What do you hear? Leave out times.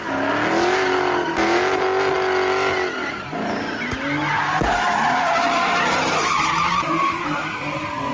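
A car spinning its tyres in a pit, its engine revving up and down over and over over continuous tyre squeal.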